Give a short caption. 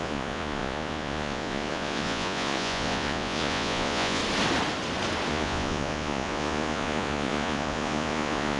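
Rushing whitewater of a river rapid churning around an inflatable raft, a steady, loud roar, with wind on the microphone.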